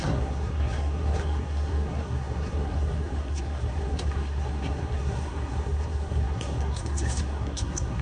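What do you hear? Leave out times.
Water poured from a plastic measuring cup into a pan of braising pork hock, with scattered drips and small pops of liquid over a steady low hum.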